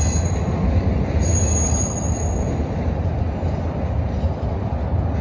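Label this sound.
freight train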